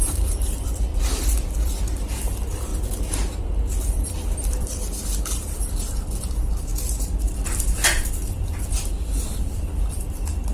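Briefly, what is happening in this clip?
Aluminium foil crinkling and tearing in short crackles as the wrapping is peeled back from a chicken roll.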